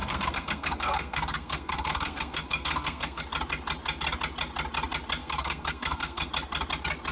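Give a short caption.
Early-1960s Dynahoe backhoe's engine running, heard close from the operator's seat as a steady, rapid chugging of evenly spaced firing pulses.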